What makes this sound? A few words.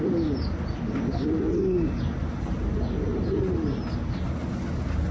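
pigeon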